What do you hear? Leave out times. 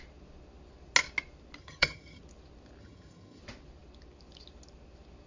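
Metal spoon clinking against a ceramic bowl while scooping through the broth and meat.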